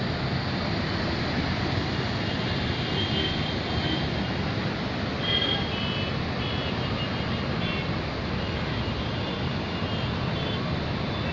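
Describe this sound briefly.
Steady wash of city traffic noise from a jammed, waterlogged road.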